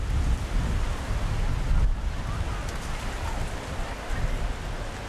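Wind buffeting the microphone in gusts, easing toward the end, over a steady hiss of surf.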